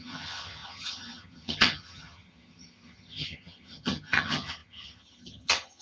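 Lemons handled on a plastic sheet and one cut in half with a kitchen knife: soft rustling, then several sharp clicks and taps.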